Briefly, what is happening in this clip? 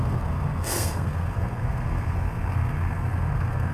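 Steady low rumble of wind buffeting a body-worn camera's microphone.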